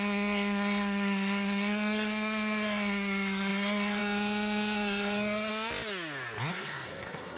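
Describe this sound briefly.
Husqvarna T540 XP Mark III top-handle two-stroke chainsaw cutting through dry ash at a steady full-throttle note.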